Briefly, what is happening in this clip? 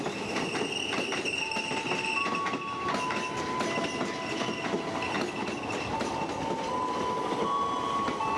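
Electric commuter trains running through a station.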